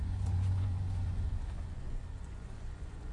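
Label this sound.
car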